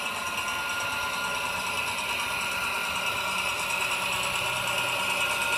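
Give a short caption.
Simulated diesel engine sound from a Loksound sound decoder in an LGB model shunting locomotive, played through its small speaker and running steadily at idle.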